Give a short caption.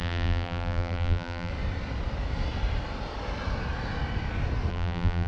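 Aircraft engine running: a steady heavy rumble with a wavering hiss above it.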